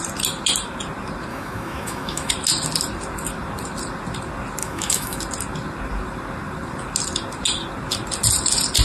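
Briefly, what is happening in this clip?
Utility knife blade carving a pressed cube of crunchy, crumbly soap: faint, crisp crunches and clicks as flakes and crumbs break off, in irregular bursts with short pauses.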